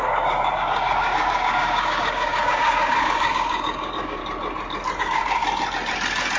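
A large hay grinder running, its engine and mill making a loud, steady mechanical din.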